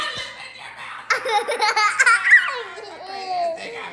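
A toddler laughing hard, high-pitched giggles breaking into a run of loud belly laughs about one and a half seconds in.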